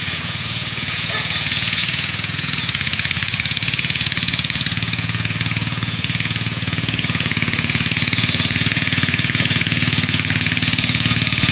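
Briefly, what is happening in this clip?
Small riding mower's 12 hp Briggs & Stratton engine running steadily as the mower is driven over rough dirt, growing louder and easing off as it moves nearer and farther.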